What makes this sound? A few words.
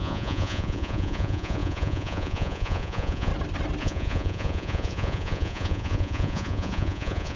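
tractor engine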